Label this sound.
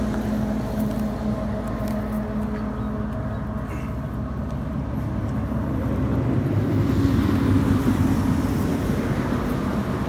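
engine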